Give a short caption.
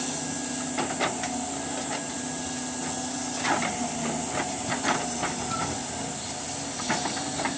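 Doosan DX210W wheeled excavator's diesel engine and hydraulics running steadily with a high hiss, while its rotating stone grab handles boulders.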